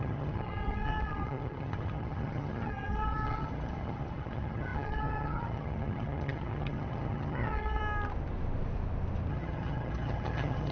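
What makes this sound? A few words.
cat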